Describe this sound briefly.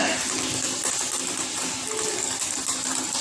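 A metal utensil beating thin batter in a ceramic bowl, with quick, irregular clicks of metal against the bowl's side.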